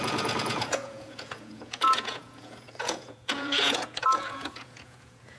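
Brother computerized sewing machine stitching a twin-needle hem at a steady run, stopping about half a second in. A few sharp clicks follow, two of them with short beeps, as the machine is worked after the seam.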